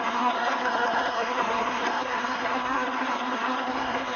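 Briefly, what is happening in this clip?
Small electric motor of a homemade egg incubator's egg-turning mechanism running steadily, a continuous mechanical hum as it tilts the egg trays.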